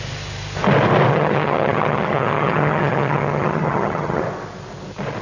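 A thunderclap breaks suddenly about a second in and rumbles for about four seconds, then cuts off abruptly, over steady rain.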